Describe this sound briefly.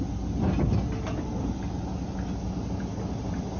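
A train at a heritage railway station.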